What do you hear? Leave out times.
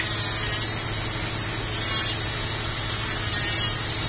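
Electric nail drill (e-file) running at low speed, its small bit filing acrylic gel nail tips near the cuticles. It gives a faint whine that wavers as the bit meets the nail, over a steady hiss.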